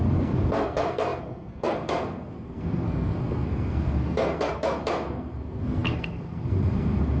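Hammer striking steel in short quick runs: three strikes, then two, and about four seconds in a run of four, followed by a faint ringing ping.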